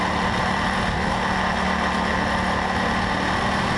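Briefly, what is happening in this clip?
Quarter midget race car's small single-cylinder engine heard from on board, running steadily at low speed.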